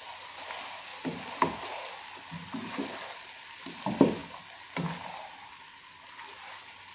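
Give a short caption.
Wooden spoon stirring chunks of eggplant and potato with minced meat in a cooking pot.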